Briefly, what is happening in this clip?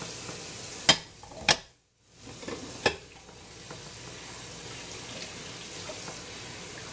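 Tap water running steadily into a kitchen sink while dishes are washed.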